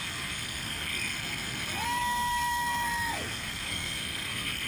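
Steady rushing of wind and the zipline trolley running along the steel cable during a fast ride. About two seconds in, a single high tone rises, holds steady for about a second and a half, then falls away.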